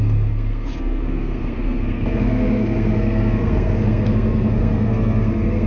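Fendt Vario tractor's engine running steadily, heard from inside the cab while it pulls a mounted fertilizer spreader. About two seconds in, the note steps up and higher steady tones join as the tractor sets to work spreading.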